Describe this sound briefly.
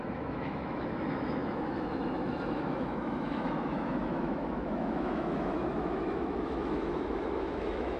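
Jet airliner engines running, a steady rush with whining tones that slowly drift down in pitch.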